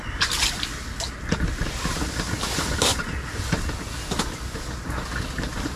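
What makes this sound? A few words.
ice auger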